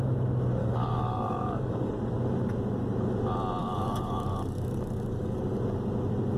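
Steady engine and road noise inside the cab of a second-generation Dodge Ram pickup under way. Two brief warbling tones, each about a second long, come near the start and about halfway through.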